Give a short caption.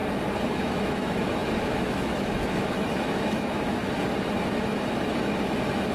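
Steady engine and road noise from inside the cab of a slowly moving vehicle.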